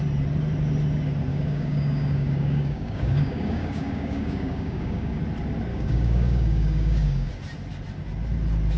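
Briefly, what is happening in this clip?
Truck engine running under load, heard from inside the cab while driving over a muddy dirt track.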